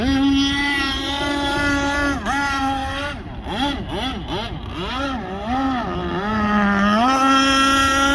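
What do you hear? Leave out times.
The Zenoah 32cc two-stroke petrol engine of a radio-controlled speedboat running at high revs, a steady high engine note.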